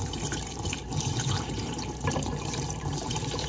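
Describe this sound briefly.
Running water splashing into a bowl of cherries as a hand swishes them about to rinse them.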